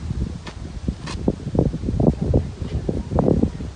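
Wind buffeting a phone's microphone: an irregular low rumble that comes and goes in gusts.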